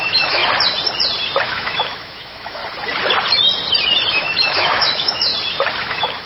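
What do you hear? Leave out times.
Oars of an Adirondack guideboat pulling through the water.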